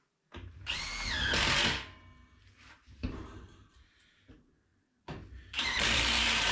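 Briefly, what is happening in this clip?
Cordless drill running in two bursts.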